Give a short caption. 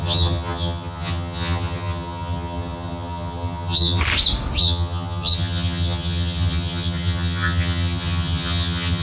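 Garden ambience.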